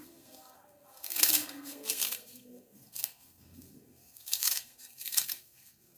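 Knife cutting through a bunch of fresh coriander held in the hand: a series of short, crisp cuts through the leafy stems, roughly one a second.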